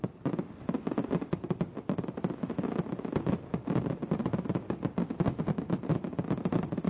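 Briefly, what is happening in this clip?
Aerial fireworks shells bursting overhead in a rapid, continuous string of bangs and crackles.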